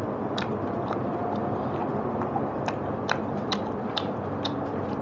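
Home barbecue meal: irregular sharp clicks and crackles scattered over a steady low hum.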